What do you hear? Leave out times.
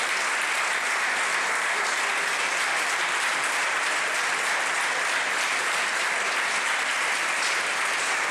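Audience applauding in a stone church: a dense, steady patter of clapping that holds at the same level throughout.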